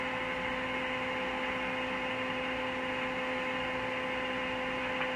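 Steady static hiss with a constant hum from a two-way radio receiver's speaker on an open channel, with no one transmitting.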